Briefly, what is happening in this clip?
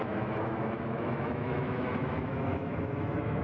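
Airbus A320 climbing out just after takeoff, its two turbofan engines at climb power: a loud, steady jet noise with a layer of whining tones through it as the airliner climbs away overhead.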